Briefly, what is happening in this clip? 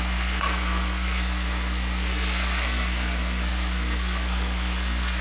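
Steady background hiss with a low electrical hum.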